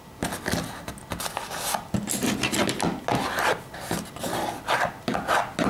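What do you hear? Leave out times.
Paper being rubbed and smoothed down onto glued cardboard.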